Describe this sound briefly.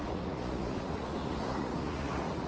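Ocean surf washing steadily onto the beach, with wind buffeting the microphone.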